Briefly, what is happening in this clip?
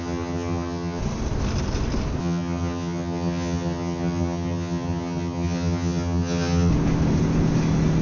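Car engine and road noise heard from inside the cabin while driving, a steady low rumble.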